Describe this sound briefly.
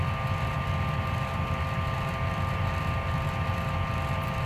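Steady low rumble and hum with a few faint constant tones above it, the even background noise of a running machine or room, with no distinct events.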